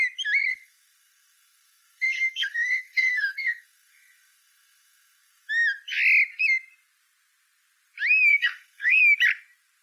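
A songbird singing four short phrases of clear, whistled notes that slide up and down, each phrase a second or two long with short pauses between.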